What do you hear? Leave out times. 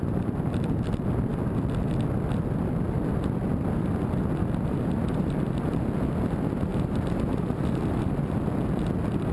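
Loud, steady wind rush on the microphone from riding a bicycle fast downhill.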